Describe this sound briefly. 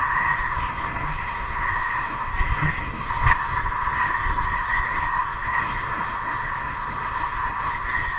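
Car driving along a road, picked up by a dashcam: low road rumble with a few soft bumps, under a steady high-pitched whine.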